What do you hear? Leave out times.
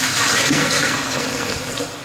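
Running tap water and splashing as hands swish leafy greens in a plastic basin of water in a steel sink.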